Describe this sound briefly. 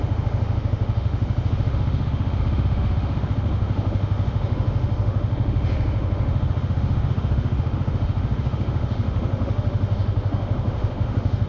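Motorbike engine running steadily while riding, a continuous low rumble.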